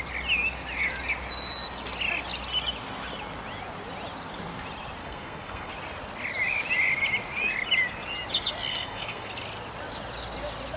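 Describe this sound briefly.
Birds chirping and twittering in three spells, with a faint low hum at times.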